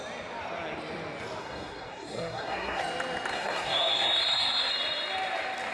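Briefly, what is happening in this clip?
Basketball game on an indoor court: the ball bouncing and players' shoes on the floor, with players and spectators calling out.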